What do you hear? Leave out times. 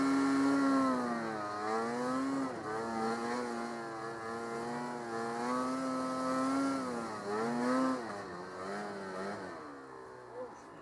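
Snowmobile engine being ridden under throttle.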